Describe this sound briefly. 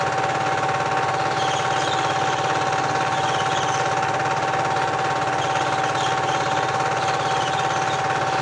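Cine film projector running: a steady mechanical whirr with a rapid, even clatter and a constant hum tone.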